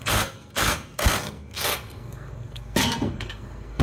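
Cordless Makita 18V impact driver hammering in about five short trigger bursts to break loose the casing screws, then a short sharp knock near the end.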